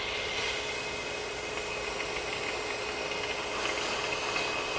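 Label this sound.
compressed air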